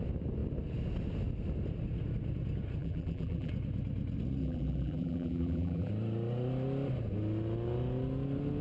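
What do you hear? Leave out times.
Suzuki GS850's air-cooled inline-four engine, heard from the rider's seat, pulling away and upshifting, its pitch climbing in steps.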